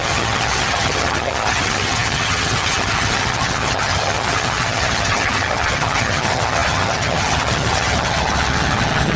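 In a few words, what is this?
whirlpool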